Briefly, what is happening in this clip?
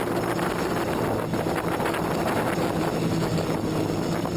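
Gaui 500X quadcopter's electric motors and propellers running in flight, with wind noise on the onboard microphone.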